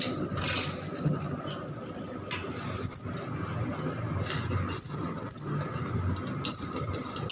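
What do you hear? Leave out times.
A steel spoon scraping and clinking against a steel plate and a metal cooking pot as boiled rice is tipped off the plate and spread in a layer.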